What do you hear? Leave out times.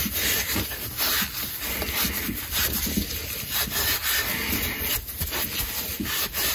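Steel wool scrubbing a steel ball peen hammer, a faint irregular scratching of many short strokes, rubbing off the rust residue left after a soak in rust remover.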